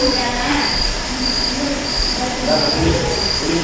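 A cricket chirping in the background, a short high-pitched pulse repeating evenly about every two thirds of a second over faint room noise.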